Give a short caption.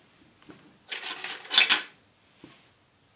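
Small hard plastic toy parts being handled and fitted together.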